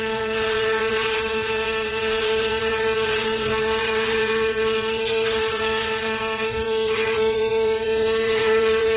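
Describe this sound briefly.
Braun Series 5 5018s electric foil shaver running with a steady motor hum, its head cutting stubble on the neck and jaw, with a rasping that rises and falls as it is moved across the skin.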